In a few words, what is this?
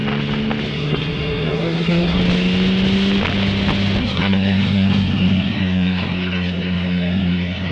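motorcycle engine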